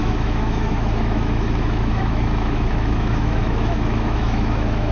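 A motor vehicle engine idling: a steady, even low hum.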